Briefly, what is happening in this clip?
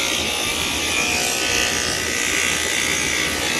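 Electric hair clippers buzzing steadily while shaving a head.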